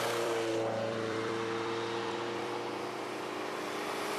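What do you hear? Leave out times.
Rally cars coming through a bend one after another, engines accelerating as each passes, with several swells in loudness.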